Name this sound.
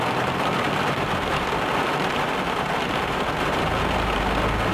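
rain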